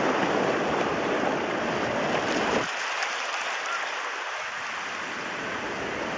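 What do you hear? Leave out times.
Sea surf washing against a rocky shore, a steady hiss that swells and eases, with gusts of wind rumbling on the microphone.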